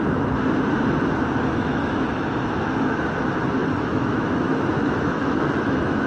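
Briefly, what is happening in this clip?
Daegu Metro Line 2 subway train running at speed through a tunnel: a steady rumble of steel wheels on rail, echoing off the tunnel walls.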